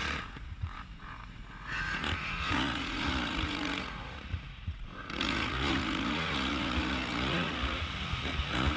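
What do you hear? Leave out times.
Suzuki RM-Z450's four-stroke single-cylinder engine revving up and dropping again and again as the throttle is opened and shut.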